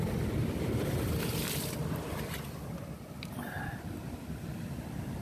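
Wind buffeting the phone microphone over a steady wash of ocean surf on a rocky shore, with a brief sharp noise about one and a half seconds in.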